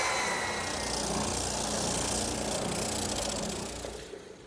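Handheld belt sander with a 150-grit belt running and sanding cypress: a steady motor whine with a rough sanding hiss, fading out near the end. A single sharp click comes just before the end.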